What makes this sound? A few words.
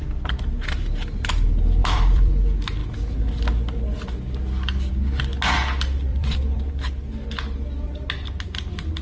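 cordless drill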